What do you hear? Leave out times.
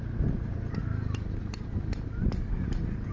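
A motorcycle running steadily at low speed, with wind rumble on the microphone.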